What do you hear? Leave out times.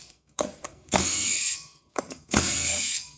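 Cordless drill driving screws out in four short bursts, the motor whine rising slightly in each, with clicks and clatter of loose parts between the bursts.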